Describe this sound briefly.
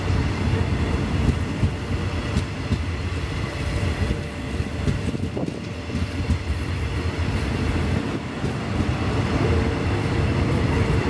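Eastern & Oriental Express passenger coaches rolling past on the rails with a steady low rumble of wheels and running gear.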